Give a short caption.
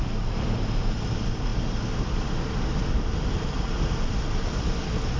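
Steady rush of wind and tyre noise on wet pavement inside a 2011 Honda Civic Si's cabin at track speed, with the driver's window open.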